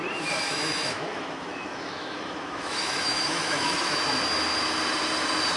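Handheld power tool running in two spells, about a second and then about three seconds long: a steady high whine over a hiss.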